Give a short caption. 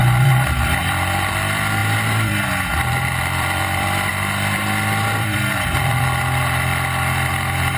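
Classic racing sidecar outfit's engine running hard at track speed, its revs dropping and climbing again several times as it is worked through gear changes and corners.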